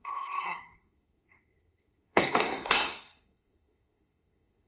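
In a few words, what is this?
toy trumpet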